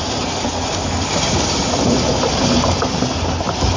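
Wooden roof framework of a sliding-roof observatory rolling on small wheels along metal flashing on the wall beam: a steady rolling rumble with scattered clicks and knocks, loudest in the middle.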